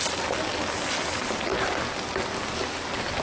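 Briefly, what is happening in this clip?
Instant noodles in a shallow layer of water bubbling and sizzling at a boil in a wide black pan, stirred with a spatula that clicks and scrapes against the pan at irregular moments.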